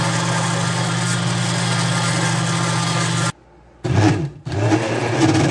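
Electric blender motor running steadily as it blends chocolate cake batter. About three and a half seconds in, the sound cuts out for about half a second, then the motor starts again, its pitch shifting and dipping briefly before it runs on steadily.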